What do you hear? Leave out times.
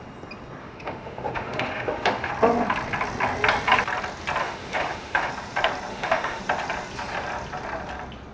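A large 18 mm board panel flipped over and set down on a wooden worktable.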